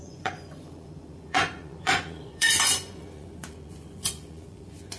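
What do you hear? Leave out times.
A metal spatula knocking against the work board as it chops through bread dough: a handful of sharp clicks and knocks.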